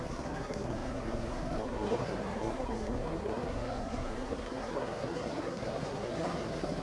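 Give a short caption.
Ocean surf and rough water rushing through an inlet, with wind buffeting the microphone.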